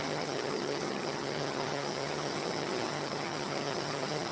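Steady rush of a small creek waterfall cascading through a rock gorge, an even, unbroken noise.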